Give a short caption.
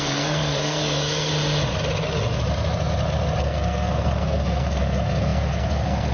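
International 1066 Turbo pulling tractor's turbocharged diesel at full throttle hauling the weight sled.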